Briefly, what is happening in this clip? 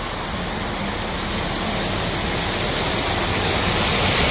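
DAF articulated lorry ploughing through deep flood water, its wheels throwing up a heavy splash and bow wave.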